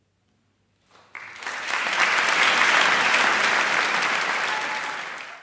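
Audience applauding. It swells in about half a second in after a brief silence, holds steady, and is cut off abruptly near the end.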